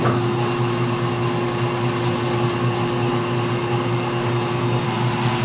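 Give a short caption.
Steady hum of running kitchen machinery.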